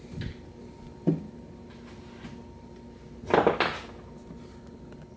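Metal camp cookware being handled: a few light knocks against the Trangia brass alcohol stove and its aluminum pail stand, then a louder, short metal clatter about three and a half seconds in.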